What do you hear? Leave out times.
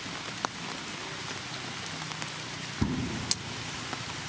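Steady rain falling, an even hiss with scattered drip ticks.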